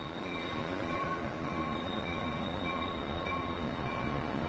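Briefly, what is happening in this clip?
A Trinity Railway Express bilevel commuter train passes along a station platform with a steady high-pitched wheel squeal.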